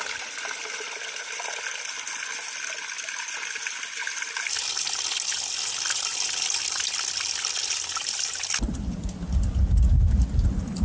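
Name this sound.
trickling water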